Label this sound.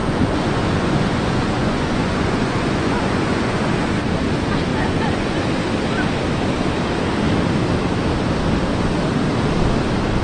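ocean surf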